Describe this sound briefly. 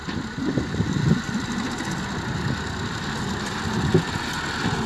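Diesel engines of a Massey Ferguson tractor and a wheeled excavator running with a steady low hum, with scattered knocks and clatter as the excavator loads soil into the tractor's trolley.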